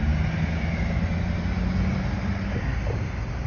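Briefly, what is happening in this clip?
A road vehicle passing: a steady low rumble of engine and tyres.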